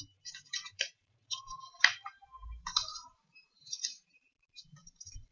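A sheet of A4 paper being folded and creased by hand on a wooden table: intermittent crinkling and rustling with short sharp crackles, the sharpest about one and a half seconds in. There are a few soft low thumps of hands pressing on the tabletop.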